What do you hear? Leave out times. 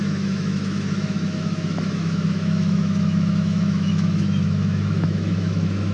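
Tractor diesel engine running steadily under load while pulling a field cultivator through dry soil, heard from inside the cab.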